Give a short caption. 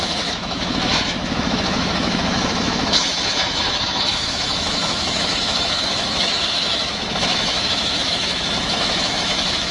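Homemade circular sawmill ripping a large sengon (albasia) log into planks.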